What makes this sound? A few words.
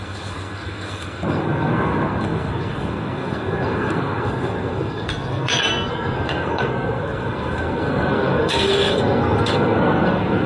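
hatchet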